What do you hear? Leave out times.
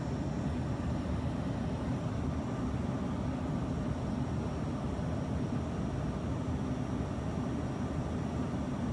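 Cabin noise of an Embraer ERJ-145 regional jet in its climb after takeoff: the steady rush of its rear-mounted Rolls-Royce AE 3007 turbofans and airflow, with a thin steady whine over it.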